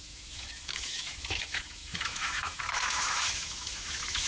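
Brush and bamboo rustling and snapping as someone works through bushes cutting down bamboo poles: a few sharp snaps early, then a louder rustle about three seconds in, over a steady low rumble.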